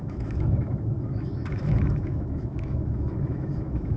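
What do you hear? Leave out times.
Car driving onto a rough gravel road, heard from inside the cabin.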